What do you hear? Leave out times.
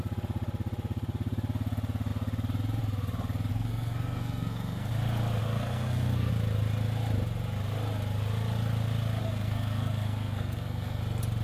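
Side-by-side utility vehicle's engine running steadily at low speed over a rough dirt trail, heard from inside the cab.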